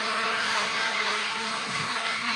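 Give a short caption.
Claas Jaguar 970 forage harvester chopping grass at work, with a John Deere tractor running alongside: a steady mechanical whine with many overtones over the engine noise.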